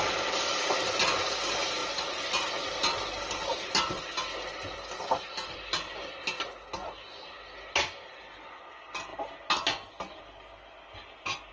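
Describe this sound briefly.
Chicken, corn and spices frying in butter and oil in a stainless steel pot, sizzling while a metal slotted spatula stirs and clinks against the pot.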